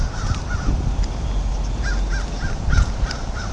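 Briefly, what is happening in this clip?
Crows cawing in quick runs of short, repeated calls, over a steady low rumble.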